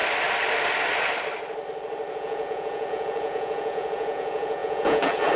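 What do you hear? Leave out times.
Remote-control model tank running during a smoke-unit test: a steady, even hum, with three louder bursts of rushing noise.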